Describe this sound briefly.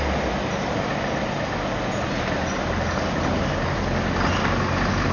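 Freight train rolling away along the track: a steady rumble and rush of the wagons' wheels on the rails.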